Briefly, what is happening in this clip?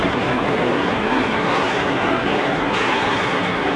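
Steel section rolling mill running while a red-hot bar is rolled through the stands: a loud, dense mechanical din.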